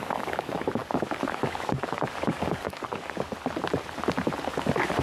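Rain falling, with many irregular drops tapping close by on a wet waterproof raincoat.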